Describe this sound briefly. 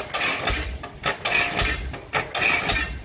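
Guided-rod diesel pile hammer firing and striking a concrete pile, driving it into the ground.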